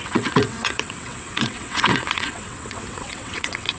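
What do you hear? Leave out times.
Cat crunching dry kibble from a metal bowl: irregular crisp crunches and clicks, with a couple of duller knocks against the bowl.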